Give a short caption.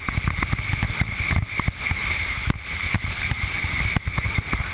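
Steady rushing wind buffeting the camera's microphone, mixed with the hiss and slap of water under a Fanatic Falcon slalom windsurf board planing at speed over chop.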